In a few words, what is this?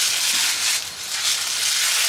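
paper wrapping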